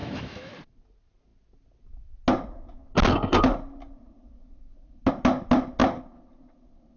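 Shotguns firing at flying Canada geese: a rapid volley of about four shots about two and a half seconds in, then four more in quick succession about two seconds later, each with a short echo.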